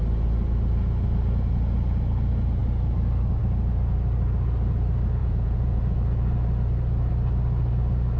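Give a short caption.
A 1975 Mooney M20F's 200 hp fuel-injected Lycoming IO-360 four-cylinder engine and propeller running at takeoff power, heard loud inside the cockpit.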